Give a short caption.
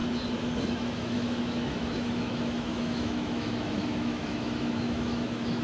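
Two Indian Railways electric trains running side by side, heard from inside the MEMU: steady rail running noise with a steady electric hum.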